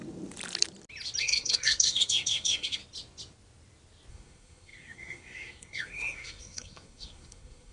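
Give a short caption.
Small songbirds chirping and calling in short bursts around a garden bird bath, with several sharp knocks.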